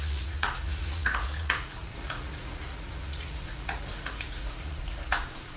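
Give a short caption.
Stainless steel dog bowl clinking and ringing as a Cavalier King Charles Spaniel puppy eats kibble from it.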